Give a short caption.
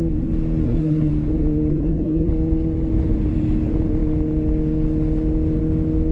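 2009 Honda CBR600RR's inline-four engine with a Leo Vince exhaust, running under way: the engine note climbs slowly and drops back several times with the throttle.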